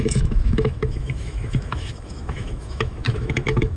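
Irregular clicks and rattles from a Ruger bolt-action rifle in .450 Bushmaster being fumbled with while struggling to get the next shot off, because its bolt has lifted slightly from brushing through cover. Low rustling of movement through brush runs underneath.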